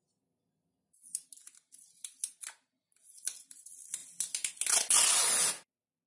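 Yellow plastic packing tape handled on its roll: a run of sharp crackles and clicks as the end is picked free, then a loud rip lasting about a second as a long strip is pulled off the roll, stopping sharply.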